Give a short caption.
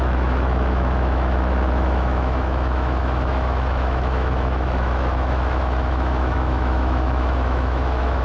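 A light aircraft's engine running steadily in flight, heard from on board: a constant low hum with even overtones that holds the same pitch throughout.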